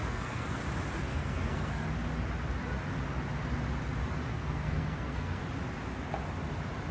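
Steady road traffic noise: a continuous rumble of cars and their tyres, with one short click near the end.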